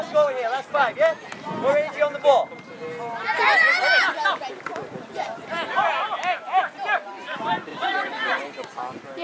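Unintelligible voices calling out across a soccer field during play, with one loud, high-pitched shout lasting about a second, three seconds in.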